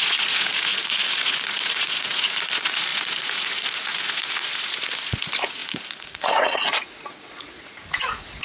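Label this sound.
frying food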